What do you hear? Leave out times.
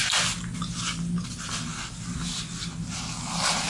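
Chewing.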